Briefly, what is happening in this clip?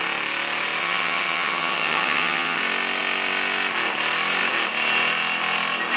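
Pickup truck's engine running steadily under load as it churns through a mud pit.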